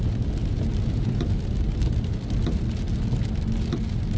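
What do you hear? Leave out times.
Heavy rain striking a moving car, with many sharp, irregular drop impacts over a steady low rumble of road and engine noise.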